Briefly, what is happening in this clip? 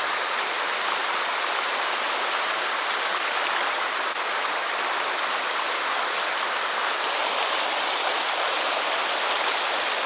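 Shallow, rocky mountain stream rushing over stones in riffles.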